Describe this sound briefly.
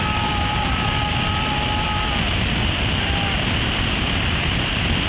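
Loud, steady roar of a large waterfall in heavy flow, heard close up, with the water churning at its base.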